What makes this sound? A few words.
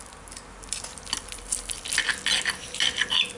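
cutlery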